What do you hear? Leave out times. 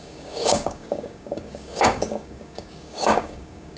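Carrot chunks and new potatoes dropped by hand one at a time into an oven-proof pot of cold water, each landing with a plop and a knock against the pot.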